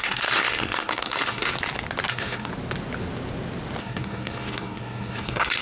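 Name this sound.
plastic bag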